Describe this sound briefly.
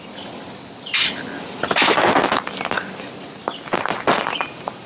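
Hand handling noise as a tire-pressure monitoring sensor is threaded onto a truck tire's valve stem.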